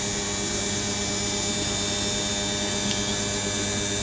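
Inboard boat engine running steadily, an even mechanical hum with a constant pitch.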